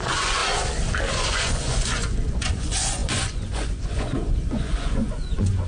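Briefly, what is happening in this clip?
Dry acorn skins rustling and scraping as they are spread by hand over a hot metal griddle, with a wood fire crackling underneath in irregular bursts and clicks.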